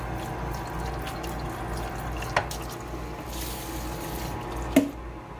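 Kitchen faucet running water onto a stainless steel pan held in the sink, a steady rinsing splash. Two sharp knocks break in, a small one about two seconds in and a louder one near the end.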